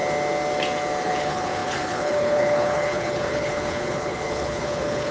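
A small motor running steadily, humming with a constant whine whose pitch steps slightly lower a little over one and a half seconds in.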